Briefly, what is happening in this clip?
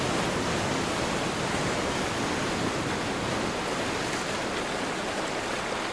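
Sea surf washing onto a pebble beach, a steady rushing wash.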